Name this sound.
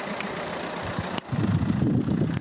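wind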